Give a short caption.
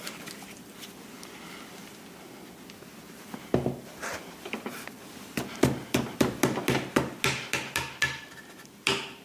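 Plaster mould pieces being handled on a work table.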